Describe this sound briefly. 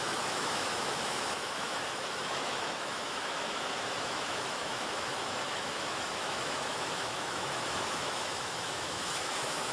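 Steady rushing, churning water with no breaks, swelling slightly now and then.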